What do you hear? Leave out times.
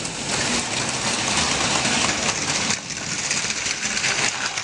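Plarail Advance battery-powered toy Shinkansen trains running on plastic track: a continuous whirring and rattling of small motors, gears and wheels, swelling and fading several times.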